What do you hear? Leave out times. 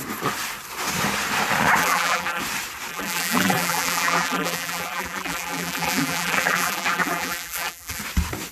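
HDX sponges squeezed and kneaded by gloved hands in a bin of thick soap suds: wet squishing and crackling foam.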